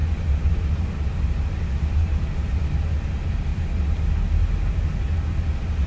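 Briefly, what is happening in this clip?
Steady low rumble inside an Airbus A320 cockpit while the aircraft stands still.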